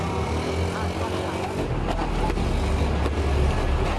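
Motorcycle engine running, its rumble growing louder and deeper about two seconds in, with voices and a few sharp clicks over it.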